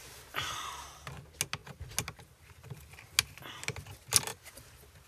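Metal hand tools being handled and rummaged through: scattered sharp clinks and clicks, with short stretches of rustling.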